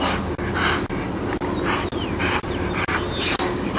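Boerboel dog panting hard from running, a steady rhythm of about two breaths a second.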